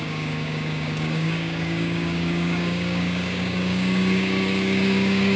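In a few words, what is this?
diesel truck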